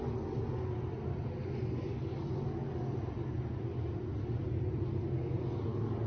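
A pack of 602 crate dirt late model race cars lapping a dirt oval, their V8 engines running together in a steady, loud mix of engine noise.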